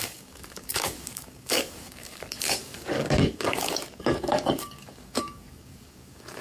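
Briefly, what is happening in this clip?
Hands squishing and pressing glossy slime with foam beads mixed in: an irregular run of sharp, sticky clicks and pops.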